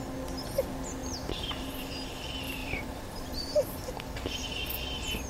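Two drawn-out, high-pitched animal whines, each about a second long, the first falling away at its end, with short falling bird chirps and faint steady low tones behind.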